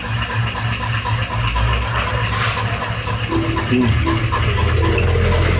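Close-up chewing of a full mouthful of boiled egg: a steady, rubbing, wet mouth sound that grows louder toward the end.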